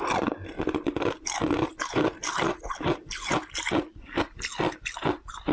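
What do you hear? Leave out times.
Close-miked biting and chewing of powdery freezer-frost ice, each bite a crisp crunch.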